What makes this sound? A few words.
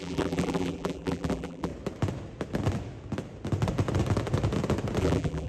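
fireworks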